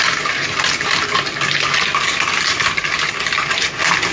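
Hand wire whisk beating a runny batter of eggs, oil and sugar in a glass bowl: a rapid, irregular wet sloshing, with the whisk wires ticking against the glass.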